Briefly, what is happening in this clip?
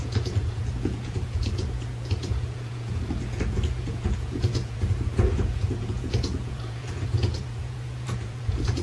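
Handwriting on paper at a desk: irregular light scratches and small taps as the writing goes on, over a steady low hum.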